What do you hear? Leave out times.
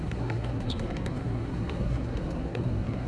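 Ducklings peeping: a few short, high, falling peeps.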